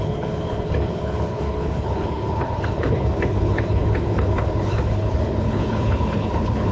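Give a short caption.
Inside a Singapore MRT train car running between stations: a steady low rumble of the wheels on the track under a constant hum.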